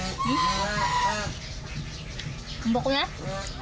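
Farmyard chickens clucking and calling: a run of short arching calls in the first second and a half, then a sharper rising call about three seconds in.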